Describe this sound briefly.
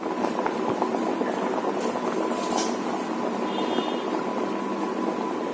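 Cassava pieces boiling hard in water in an aluminium pot.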